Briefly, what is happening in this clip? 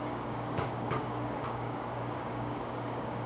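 Steady road traffic noise with a constant low hum and no air horn sounding.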